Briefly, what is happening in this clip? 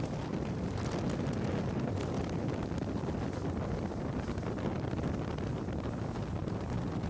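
Steady wind noise buffeting the microphone over the rush of spray and wake from a boat moving at speed across open water.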